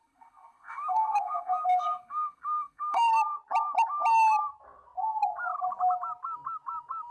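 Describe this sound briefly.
Bangkok-bred zebra dove (perkutut) singing: phrase after phrase of rapid staccato cooing notes.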